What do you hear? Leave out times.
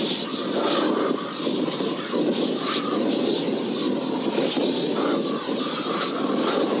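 IdealGas 171725 propane weed torch burning with a steady rushing hiss.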